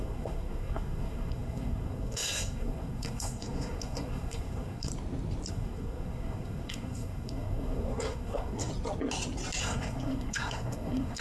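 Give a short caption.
Close-up chewing of bamboo shoots and vegetables, with soft mouth sounds and scattered sharp clicks of a spoon against the bowl.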